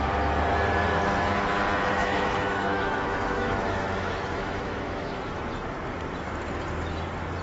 Berlin: Vermessungspunkt Maybachufer / Bürknerstraße - Klangvermessung Kreuzkölln ::: 26.05.2011 ::: 18:59
Berlin, Germany, 26 May 2011